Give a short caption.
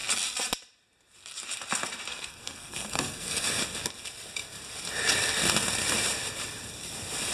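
Plastic bubble wrap crinkling and rustling as it is pulled open and unfolded by hand.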